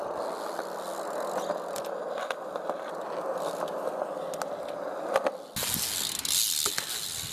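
Wheels rolling over a concrete skatepark surface: a steady rolling rumble with light clicks. About five and a half seconds in it switches abruptly to a brighter, hissier noise.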